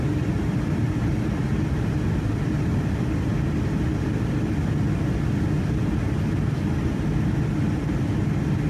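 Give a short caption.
Cabin noise inside a Boeing 757-200 on descent, heard from a window seat over the wing.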